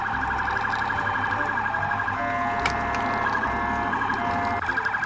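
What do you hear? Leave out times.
Police car siren sounding continuously in a fast, rapidly warbling pattern at a steady loudness.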